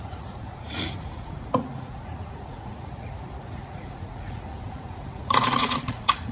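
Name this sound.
metal pieces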